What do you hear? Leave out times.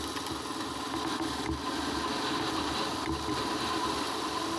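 Royal Enfield Himalayan's single-cylinder engine running at a steady pace while riding a dirt road.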